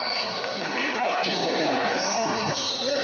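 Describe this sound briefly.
Basketball being dribbled on a hardwood gym floor during play in a large gym hall, with indistinct players' voices and calls.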